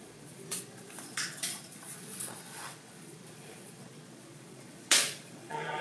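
Mobile phone call ringing out: a double-ring tone, two short bursts close together, heard about two-thirds of the way in. Just before it comes a single sharp thump, the loudest sound, with a few faint clicks earlier.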